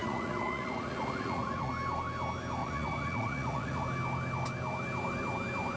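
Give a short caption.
Fire engine sirens heard from inside the cab while responding.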